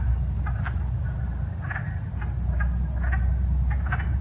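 Male wood frogs calling in courtship: short, duck-like "ack" clucks repeated about twice a second, over a steady low rumble.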